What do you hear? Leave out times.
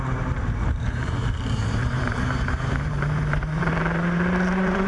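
Racing kart engine heard onboard at race pace.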